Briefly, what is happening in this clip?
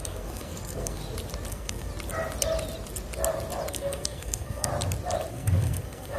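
Tabby cat eating wet cat food close to the microphone.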